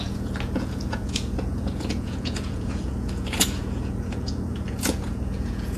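Small wet clicks and squelches of fingers pulling the guts out of a slit-open eel on a wooden cutting board, with two sharper clicks, one a little past halfway and one near the end. A steady low hum runs underneath.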